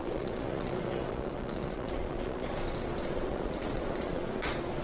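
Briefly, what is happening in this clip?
Typing on a computer keyboard: irregular light key clicks and taps, in short clusters.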